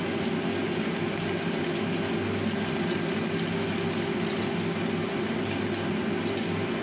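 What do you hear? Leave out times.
Chicken wings frying in shallow oil in a nonstick wok, a steady sizzle, over a steady low machine hum.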